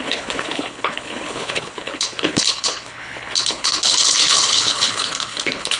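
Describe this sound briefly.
A large plastic bag of chocolate chips crinkling as it is handled, with many small clicks of chips dropping into a plastic measuring cup.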